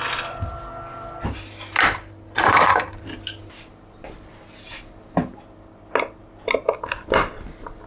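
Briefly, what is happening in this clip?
Hand tools and small metal parts being handled on a workbench: irregular clicks, taps and clinks, a few of them sharper knocks.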